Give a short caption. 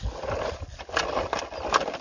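Plastic water bottles and jerrycans being handled and filled at a rocky spring: many small knocks, clicks and scrapes with pouring water.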